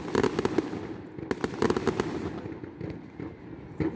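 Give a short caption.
Fireworks exploding in a rapid, irregular string of loud bangs.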